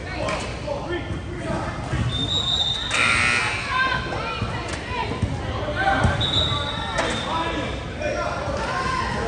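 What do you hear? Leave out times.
Basketball game play in a gym: a basketball bouncing repeatedly on the court, with players' and spectators' voices echoing in the hall. Several brief high-pitched tones sound through it.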